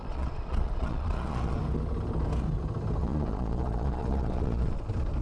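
Boat engine running steadily, a loud low drone with a hissing noise layered over it.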